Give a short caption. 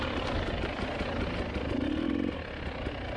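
GasGas EC 300 TPI two-stroke enduro motorcycle engine, heard close up from on board, revving up and down as the rider works the throttle on a trail.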